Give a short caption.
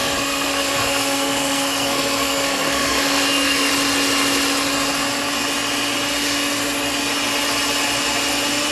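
Handheld electric mixer with a whisk beater running steadily in a pot of gravy, a constant motor hum.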